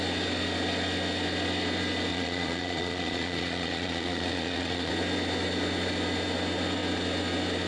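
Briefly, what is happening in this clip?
Daewoo DMV-500 CNC vertical machining center's spindle running on an M03 S8000 command (spindle on, clockwise, at up to 8,000 rpm): a steady mechanical whine.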